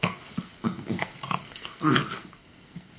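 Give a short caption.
Small terrier waking in its bed, making short grunting dog noises while it rolls and stretches.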